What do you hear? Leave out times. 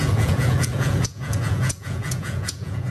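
Hand hammers striking steel on block anvils in quick repeated blows, over the steady drone of running workshop machinery.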